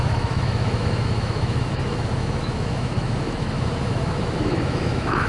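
Motor scooter riding in city traffic: a steady low engine and road rumble, with a brief higher-pitched sound near the end.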